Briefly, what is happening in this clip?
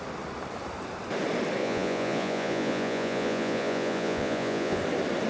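Rushing river rapids.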